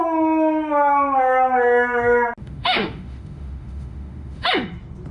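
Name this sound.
dog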